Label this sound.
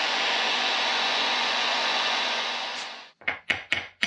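hammer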